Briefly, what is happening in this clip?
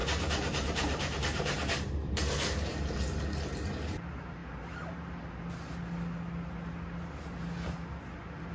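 Wet, soapy clothes being scrubbed hard by hand in a sink.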